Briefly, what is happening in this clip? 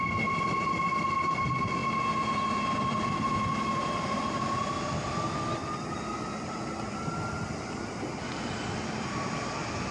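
Queensland Rail electric multiple unit pulling away.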